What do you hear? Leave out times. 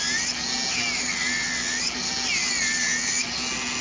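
Electric nail drill with a cylindrical bit grinding through an artificial nail tip to shorten it.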